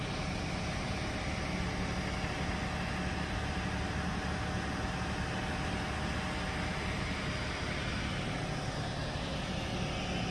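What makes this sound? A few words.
golf cart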